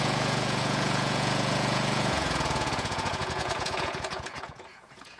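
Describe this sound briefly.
Old Briggs & Stratton 3.75 hp single-cylinder lawn mower engine running steadily at the most it will rev, on choke, unable to speed up: the owner suspects a bent throttle-spring linkage.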